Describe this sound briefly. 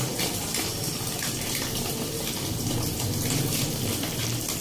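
Melted ghee and caramelised sugar sizzling steadily in a hot pan as milk-soaked semolina is scraped into it from a bowl, with a few faint spatula scrapes.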